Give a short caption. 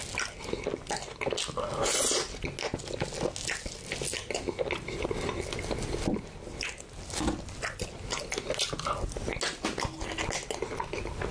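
Close-miked chewing and mouth sounds of a person eating a strawberry ice pop and strawberry crepe cake: wet smacking and many small irregular clicks and crunches.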